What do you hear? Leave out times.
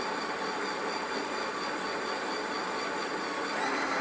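Cordless drill driving a Malt Muncher hand-crank grain mill, its motor running steadily as the rollers crush malted grain.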